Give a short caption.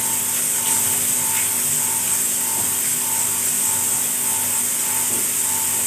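Steady electrical hum and hiss.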